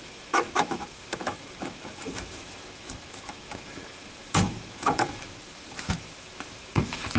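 Scattered small clicks and taps of hands and parts being handled inside an opened cassette deck as a part is fitted back on, with a few sharper clicks about four and a half seconds in and again near the end.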